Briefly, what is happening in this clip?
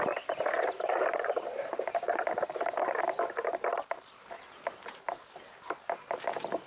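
Footsteps on a gravel path.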